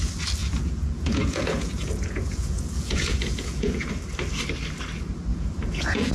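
Plastic mixing cups being handled while the two parts of flotation foam are poured from one cup into another: a few light plastic knocks and clicks over a steady low hum.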